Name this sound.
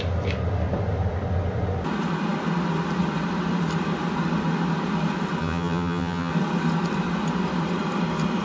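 hammer on anvil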